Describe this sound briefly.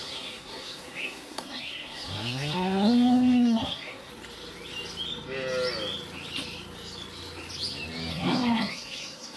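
Cattle mooing repeatedly.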